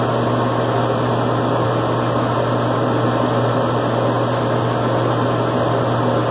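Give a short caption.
Steady electrical hum with hiss, and faint brief scrapes of a vintage Frederick Reynolds safety razor cutting stubble against the grain.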